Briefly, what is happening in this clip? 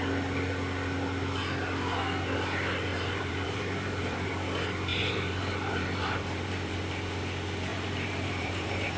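Steady low hum of running factory machinery.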